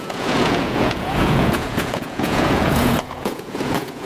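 Fireworks going off: a run of irregular sharp bangs, about a dozen, over a continuous rush of noise.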